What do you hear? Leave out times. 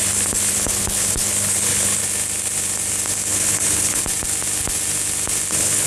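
Steady electrical hum and hiss broken by irregular sharp clicks and crackles, some in quick clusters. It is the empty sound track of an old film transferred to video, with no live sound recorded.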